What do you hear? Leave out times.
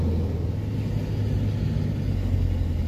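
Light propeller plane's 160-horsepower piston engine and propeller droning steadily, heard from inside the cockpit.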